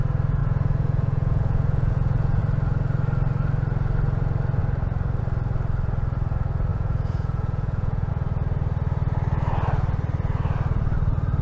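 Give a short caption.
Royal Enfield Classic 350's single-cylinder engine running steadily while the motorcycle is ridden, a low, even exhaust note.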